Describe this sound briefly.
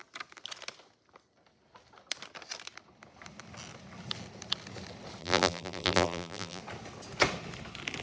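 Irregular rubbing, rustling and knocks of clothing and skin against the phone's microphone.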